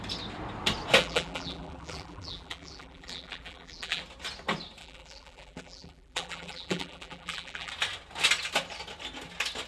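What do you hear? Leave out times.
Metal clanks and knocks from the steel barrel sections of a ProQ bullet smoker being handled and stacked.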